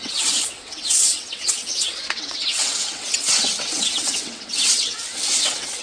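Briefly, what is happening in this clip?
Bundled straw broom sweeping plastered ground in quick, repeated swishing strokes.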